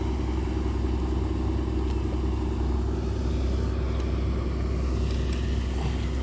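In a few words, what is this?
motor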